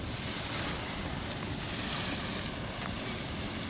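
Grotto Geyser erupting: a steady rush of splashing water, with wind buffeting the microphone.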